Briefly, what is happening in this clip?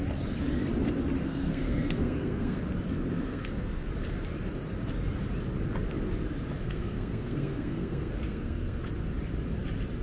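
A steady, high-pitched chorus of insects, over a low outdoor rumble.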